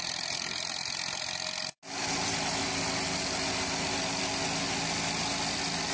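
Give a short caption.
Tractor-driven wheat thresher running steadily: the tractor's engine and the spinning thresher drum make one continuous mechanical drone.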